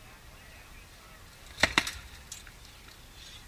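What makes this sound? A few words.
sword strikes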